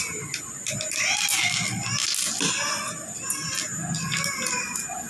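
Metal fork and spoon clinking and scraping against ceramic plates while eating, with several sharp clinks. Faint high whimpering cries in the background.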